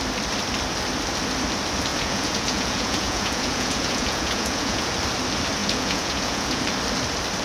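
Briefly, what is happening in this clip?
Steady rain falling on leafy trees, with scattered individual drops ticking close by.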